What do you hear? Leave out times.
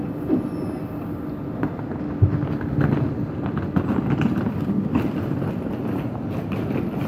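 Electric multiple-unit train standing at a platform with a steady hum.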